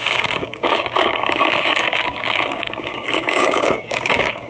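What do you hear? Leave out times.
Crinkling and rustling of plastic wrapper packaging on a LOL Surprise Biggie Pets toy, with irregular clicks and knocks from hard plastic toy parts being handled.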